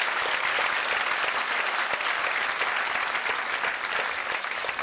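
Large theatre audience applauding steadily, a dense wash of clapping that eases slightly toward the end.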